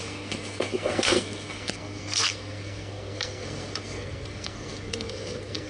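A handful of light clicks and knocks, most of them in the first three and a half seconds, from a Dell Latitude E6440 laptop and its removed battery being handled on a desk, over a faint steady low hum.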